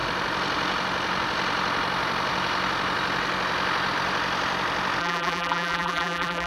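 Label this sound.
tractor engine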